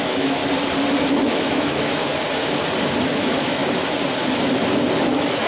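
Automatic brush satin-finishing machine running, its rotating abrasive wheel working along a long metal aircraft fitting. The noise is loud and steady, a rushing hiss over a low hum.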